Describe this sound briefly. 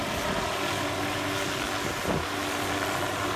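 MD 500-type light helicopter hovering, its rotor and turbine running with a steady hum.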